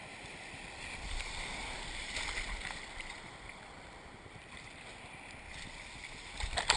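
Ocean surf washing and churning around an action camera at the water's surface. It grows louder about a second in, and a sharp splash hits the microphone near the end.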